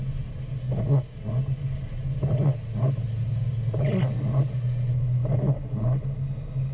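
Inside a car cabin: steady engine and road drone on a wet road, with the windshield wipers sweeping the glass in a repeating pattern of paired swishes about every one and a half seconds.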